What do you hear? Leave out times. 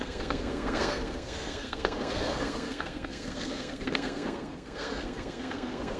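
Mountain bike running fast down a dirt singletrack: steady rumble of knobby tyres on hard-packed dirt with wind on the microphone, and frequent short rattles and clicks from the bike over bumps.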